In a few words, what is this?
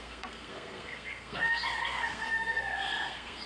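rooster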